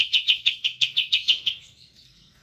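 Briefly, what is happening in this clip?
Kapas tembak bulbul singing.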